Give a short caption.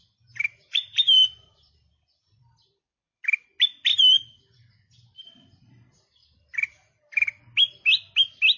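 Ruby-throated bulbul (kutilang emas) singing.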